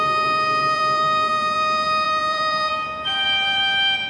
Lübeck, Altstadt, St. Jakobi Kirche zu Lübeck - pipe organ tuning
pipe organ being tuned at the church of saint Jacob. wonderful experience of subtle changing frequencies, reverberated and thus interfering with each other. outside a speeding motorcycle, also reverberated inside the church's body. quite stunning acoustics at this church. visitors talking and walking around the place.
motorcycle
Lübeck, Germany, 3 October